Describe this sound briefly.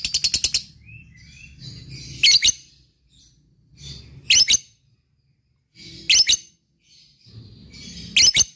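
Lovebird ngekek.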